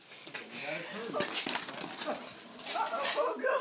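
Scattered voices and laughter of a family, with two sharp knocks about one and a half seconds in.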